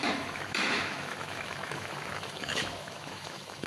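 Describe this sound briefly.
A metal spatula stirring and scraping jengkol and chili paste around a pan, over the steady sizzle of the simmering sambal.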